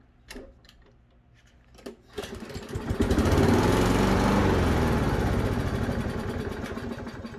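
Kohler XT675 149cc single-cylinder engine on a Toro push mower, pull-started on starting fluid after a carburettor rebuild. A few light clicks come first, then about two seconds in it fires and runs, loudest at first and fading steadily over the next few seconds as it dies down. This fits the mower's starts-then-dies fault, which turned out to be a failing ignition coil.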